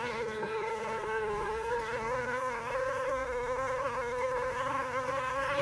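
Racing quadcopter's four Cobra 2204 2300kv brushless motors spinning 5-inch HQ props, heard up close from the quad itself: a steady buzzing whine whose pitch dips and rises slightly as the throttle changes.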